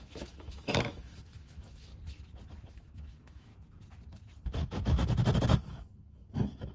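Fingers pressing and rubbing soft modeling dough into a plastic bun mold, with a sharp knock about a second in and a louder stretch of rubbing and pressing about five seconds in. Another short knock comes near the end.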